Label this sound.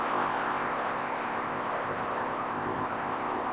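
train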